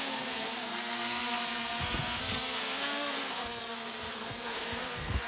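DJI Mini 3 Pro quadcopter's propellers buzzing as it hovers low and then climbs: a steady whine whose pitch rises briefly in the middle. A few short low thumps come about one and a half seconds in and a louder one near the end.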